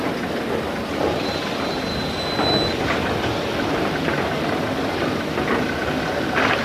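Steady mechanical rumble with no clear pitch, with a few faint clatters on top.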